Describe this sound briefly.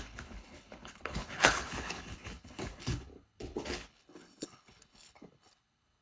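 A corrugated cardboard shipping box being handled and opened by hand: knocks and thunks against the box and the floor, with long spells of tearing and crinkling as the tape and flaps are pulled.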